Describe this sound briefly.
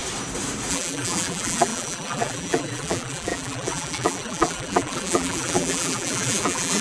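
Kitchen knife slicing boiled pork on a wooden cutting board: a long run of quick, uneven knocks of the blade on the board, over a steady hiss and busy market noise.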